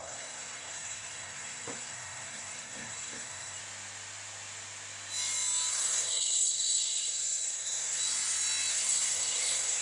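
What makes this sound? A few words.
radial arm saw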